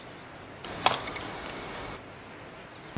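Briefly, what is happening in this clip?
Buttons of a Tanin portable cassette radio being pressed.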